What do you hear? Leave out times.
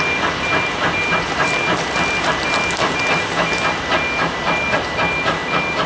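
GWR 57xx 0-6-0 pannier tank steam locomotive working a train towards the listener.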